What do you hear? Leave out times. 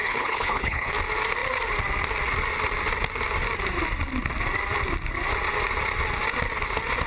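Carcross buggy's motorcycle-derived engine heard onboard at racing speed, its revs rising and falling again and again through gear changes and corners, over a steady rushing noise.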